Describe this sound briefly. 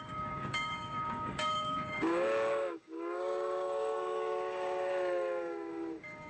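Multi-note train whistle blowing four blasts: short, long, short, long. Each blast is a chord of several notes that bends in pitch as it starts and stops.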